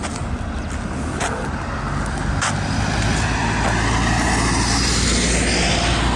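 A small cab-over truck drives past on the road, its engine rumble and tyre noise swelling to a peak about four and a half seconds in and then fading. Light clicks recur at an even pace, with one sharp click a little before halfway.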